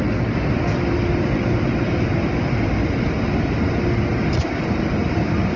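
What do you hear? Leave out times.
Automatic tunnel car wash running: water spray and spinning cloth brushes over machinery hum, a steady rushing noise heard through the viewing window's glass.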